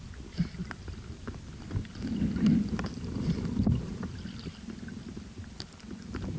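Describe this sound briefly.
Muffled underwater sound picked up by a camera on a swimmer kicking with fins: water churning and low rumbling, with scattered clicks and knocks.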